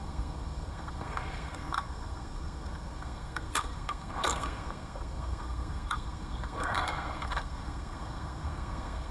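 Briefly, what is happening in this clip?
Handling noises on a plastic fishing kayak as a pike is measured.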